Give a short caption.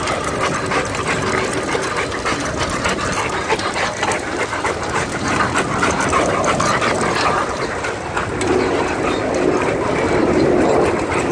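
German Shepherd panting as it runs beside a moving bicycle.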